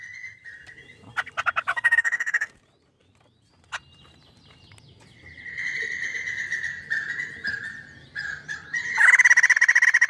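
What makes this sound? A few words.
laughingthrush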